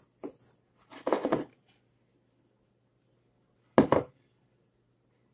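Hands scooping and rubbing flour in a plastic mixing bowl: a few light clicks, a short rustle about a second in, and a single sharp knock, the loudest sound, near four seconds in. A faint steady hum runs underneath.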